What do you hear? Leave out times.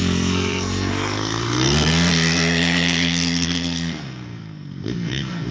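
KTM 450 SX motocross bike's single-cylinder four-stroke engine running as it is ridden.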